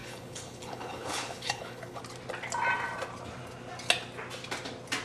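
Golden retriever crunching and chewing a raw carrot: a run of irregular crisp crunches and clicks, the sharpest about four seconds in.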